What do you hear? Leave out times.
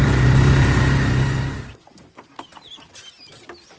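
A vehicle's engine running with a steady low drone and a rush of road and wind noise as it drives along a dirt track.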